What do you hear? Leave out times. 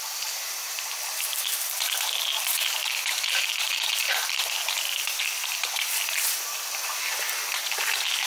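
Leaves and stems of a chrysanthemum bush rustling as flowers are picked by hand, in three bouts with many small crackling clicks.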